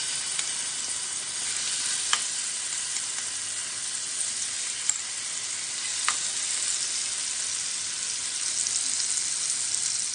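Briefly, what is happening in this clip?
Marinated chicken pieces sizzling hard as they hit hot olive oil and fry in a pan, a steady hiss with a few sharp pops.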